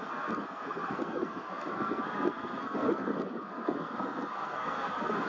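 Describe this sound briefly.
A huge flock of thousands of snow geese calling at once as many take flight.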